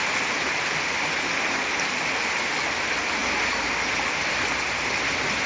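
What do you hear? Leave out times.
Shallow river flowing over a stony riffle: a steady, even rush and babble of running water.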